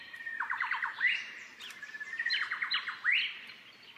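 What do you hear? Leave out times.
Many birds chirping and calling at once in a dense chorus.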